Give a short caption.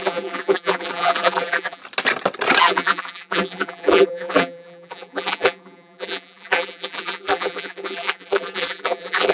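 Cardboard packaging being handled and pulled away, with dense rustling and scraping.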